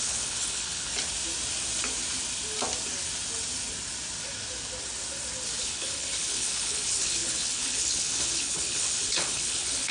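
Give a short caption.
Marinated chicken and skewered meat sizzling on a hot barbecue grill, a steady hiss.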